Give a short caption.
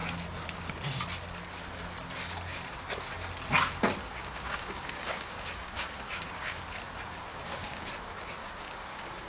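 An Irish terrier and a Labrador puppy play-fighting.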